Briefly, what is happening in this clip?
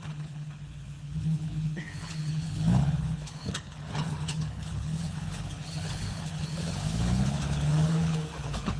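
Toyota Tacoma's 2.7-litre 3RZ four-cylinder engine under load, revving up and falling back several times as the truck climbs a rock ledge.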